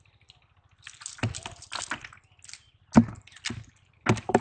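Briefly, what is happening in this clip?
Wet cast net being handled as fish are picked out of it: water dripping and splashing off the mesh, with irregular wet slaps and squelches and a few heavier thumps.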